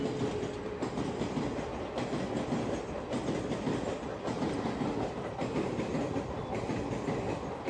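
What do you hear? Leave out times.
A WAP-7 electric locomotive and its train of ICF coaches running through a station close by, the wheels clattering rhythmically over the rail joints as coach after coach passes.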